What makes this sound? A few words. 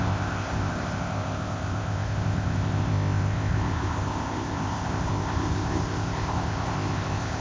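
engine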